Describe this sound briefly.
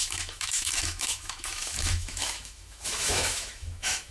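Trading-card pack wrapper crinkling as it is torn open and peeled off the stack of cards, with short crackles throughout and cards being handled.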